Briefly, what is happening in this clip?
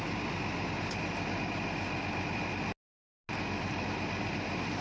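Iseki HC80P rice combine harvester running steadily while grain is unloaded into sacks.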